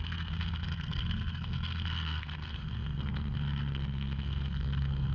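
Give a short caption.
Microlight aircraft's engine and propeller droning steadily in flight, heard from inside the cockpit.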